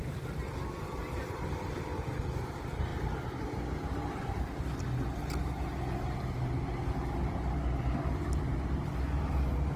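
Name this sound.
boat engine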